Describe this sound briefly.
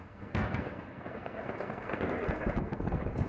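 Aerial fireworks shells bursting in a continuous rumble of booms.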